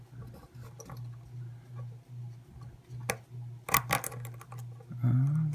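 Small metal clicks and scrapes as circlip pliers work at a tiny retaining clip on a brass padlock cylinder: one sharp click about three seconds in and a quick cluster of clicks about a second later, over a steady low hum.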